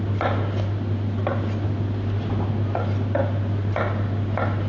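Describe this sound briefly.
Chef's knife cutting through tomatoes onto a plastic cutting board: about six sharp, irregularly spaced knocks as the blade strikes the board, over a steady low hum.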